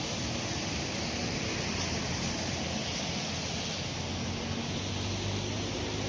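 A river in flood, its fast floodwater rushing with a steady, even sound.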